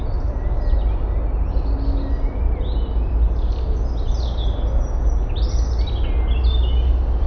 Keyenbempt - squirrel
mixpre3 + Lom Uzi's